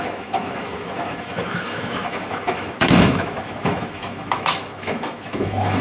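The door of a Miele heat-pump tumble dryer is shut with one loud thump about two and a half seconds in, followed by a few light clicks as its Start/Stop button is pressed. Near the end the dryer starts its cycle with a steady low hum from the drum turning.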